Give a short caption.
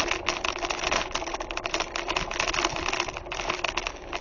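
Bicycle rattling over cobblestone paving: a dense, continuous clatter of jolts from the tyres and frame, picked up through a handlebar-mounted camera.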